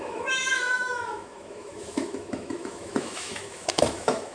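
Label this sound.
cat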